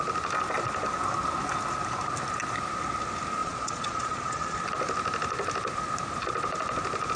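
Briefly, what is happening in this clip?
Underwater ambience picked up by a camera in its waterproof housing: a steady faint tone with constant crackling and scattered clicks, in places coming in quick clusters.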